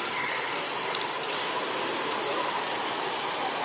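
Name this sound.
insects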